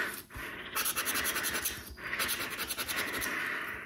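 A plastic scratcher tool scratching the coating off a scratchcard in quick back-and-forth strokes, with two brief pauses.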